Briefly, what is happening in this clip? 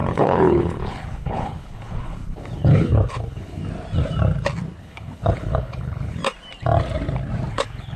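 Lions snarling and growling as they feed on a Cape buffalo.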